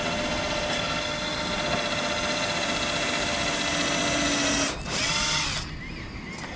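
A cordless drill/driver runs steadily, screwing a rubber rubbing strake to a boat's wooden rub rail. It stops about four and a half seconds in, then runs in a short burst with its pitch bending, and briefly once more near the end.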